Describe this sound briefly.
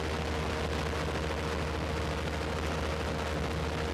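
Airboat's 35 hp Loncin engine and rear propeller running steadily at an even speed: a loud low drone with a constant mid-pitched tone held over it.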